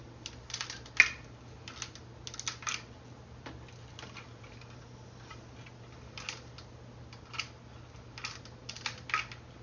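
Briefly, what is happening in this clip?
Hair crimping iron being clamped shut and opened on sections of hair: irregular light clicks and rustles, a few sharper ones, over a faint steady low hum.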